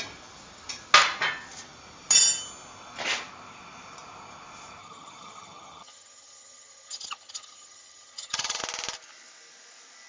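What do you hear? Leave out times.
Hammer blows on the steel pivot rivet of forged fireplace tongs lying on an anvil: a few single blows.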